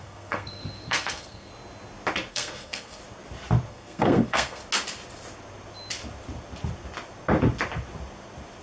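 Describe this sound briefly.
Cats leaping, landing and scrabbling on a wooden floor while chasing a wand toy: irregular sharp knocks and taps, a few of them louder.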